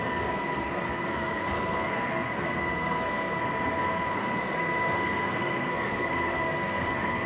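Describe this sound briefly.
Steady cabin noise inside a low-flying aircraft: an even rushing hiss under a constant high-pitched whine that holds one pitch throughout.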